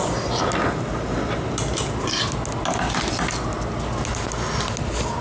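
Handling noise: irregular clicks, light knocks and rustling as a phone is moved about over a paper form on a table.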